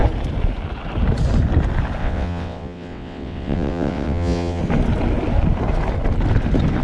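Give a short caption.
Wind rushing over the microphone of a camera on a mountain bike descending a dirt trail, mixed with tyre rumble on dirt and gravel and scattered knocks and rattles from the bike over bumps.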